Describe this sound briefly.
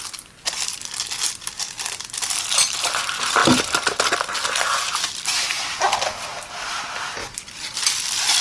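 Hands unboxing a taped cardboard mailer: tape pulled away and cardboard handled, with sharp taps and knocks.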